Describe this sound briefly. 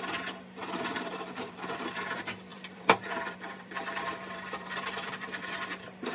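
A small stiff brush scrubbing the latches and steel case of a vintage Kennedy machinist's tool box in quick back-and-forth strokes, cleaning off grime. It makes a dense scratchy rasping that pauses briefly and starts again, over a low steady hum.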